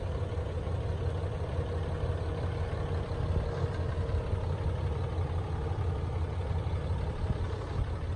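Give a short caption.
Ram 2500 Heavy Duty pickup's engine idling steadily, a constant low hum.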